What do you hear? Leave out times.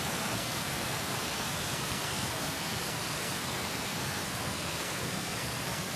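Waterfall: water cascading over terraced limestone tiers into pools, a steady, even rush.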